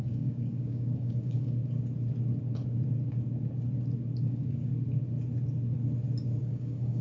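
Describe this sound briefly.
A steady low hum with faint, scattered small clicks and smacks from someone biting and chewing a soft-bun fish sandwich.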